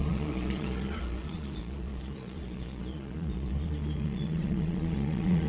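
Steady low rumble and hum of a car engine running, swelling a little from about three and a half seconds in.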